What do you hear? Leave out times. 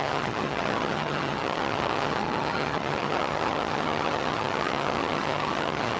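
Steady rushing of water from a tall waterfall, an even, unbroken noise.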